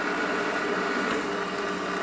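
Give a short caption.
Warco WM180 bench lathe running steadily under power, its motor and headstock gearing giving a steady whine while a turning tool takes a cut along a spinning 12 mm bar, turning it down.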